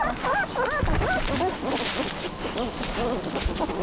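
A litter of young puppies whining and squeaking in short, rising-and-falling cries as they crowd under their mother to nurse. A dull thump about a second in is the loudest moment.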